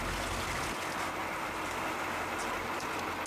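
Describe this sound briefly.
Boat engine running steadily with a low hum, under wind and water noise.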